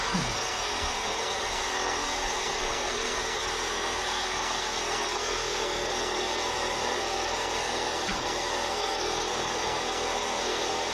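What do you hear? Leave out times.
Air compressor running steadily.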